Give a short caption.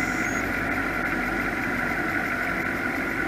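Offshore powerboat engines idling steadily, an even hum that holds without revving.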